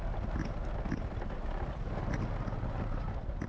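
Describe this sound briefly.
Small motorbike running along a bumpy grassy track through a rice field, with wind buffeting the microphone and a few short knocks.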